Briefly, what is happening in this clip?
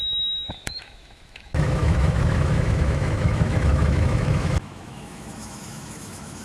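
Underwater sound of a toothed whale: a short rising whistle with scattered clicks.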